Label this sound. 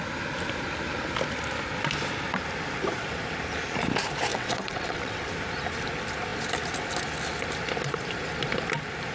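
plastic bottle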